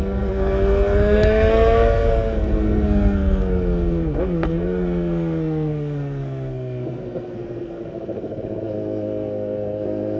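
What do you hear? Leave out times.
BMW S1000R's inline-four engine through an Akrapovic full exhaust, heard on board while riding.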